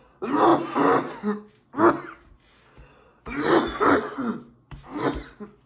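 A man coughing hard in four or five rough fits with throat clearing, set off by inhaling from a cannabis wax vape pen.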